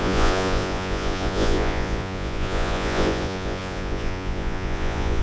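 Small sea waves lapping against the rocky shoreline, swelling and fading every second or two, under steady wind rumble on the microphone.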